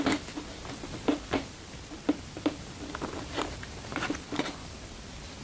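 Titanium fork tapping and scraping on a plate while cutting into a doughnut: a string of faint, irregular clicks, the sharpest just after the start.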